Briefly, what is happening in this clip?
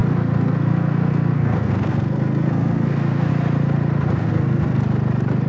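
Wolf Rugby 150cc scooter's single-cylinder engine running steadily at low speed.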